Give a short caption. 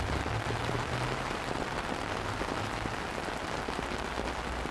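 Steady rain falling on wet paving and garden plants, an even hiss of drops.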